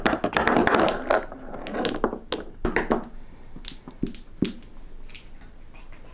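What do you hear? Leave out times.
Small toy billiard balls knocking together and rattling on a tabletop pool table as a cat bats them with its paw: two spells of rapid clattering.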